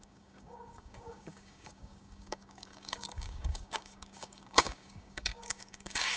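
Plastic lid being worked off a quart tub of yogurt: small scattered clicks and crinkles of plastic, a sharp snap about four and a half seconds in as the lid comes free, then a short rustling tear near the end as the inner seal is peeled.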